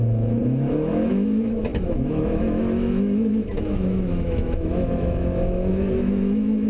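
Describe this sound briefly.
Toyota Starlet's four-cylinder engine heard from inside the cabin during a competition run.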